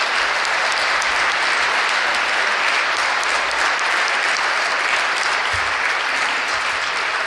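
A large audience applauding: dense, steady clapping that holds at full strength throughout.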